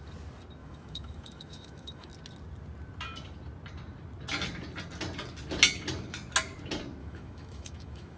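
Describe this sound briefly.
Steel bolts, nuts and washers clinking and tapping against a steel rack bracket as they are fitted by hand.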